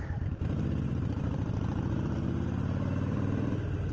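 Harley-Davidson Sportster XL1200's air-cooled V-twin through Vance & Hines pipes, pulling under throttle while riding. The engine note rises slowly from about half a second in, then the throttle eases off just before the end.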